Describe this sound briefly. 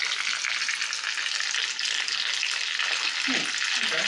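Crumbed, egg-battered chicken pieces shallow-frying in hot oil in a pan: a steady crackling sizzle that grows slightly louder as it goes on.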